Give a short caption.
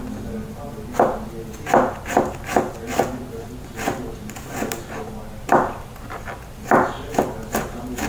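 Kitchen knife chopping garlic cloves on a plastic cutting board.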